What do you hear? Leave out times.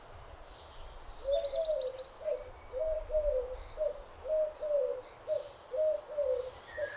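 Birds calling.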